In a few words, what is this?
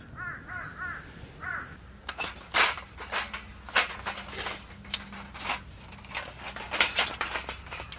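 fire pit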